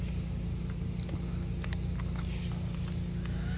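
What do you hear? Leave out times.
Plastic battery connectors and leads on an electric RC truck being handled: short clicks and rubbing.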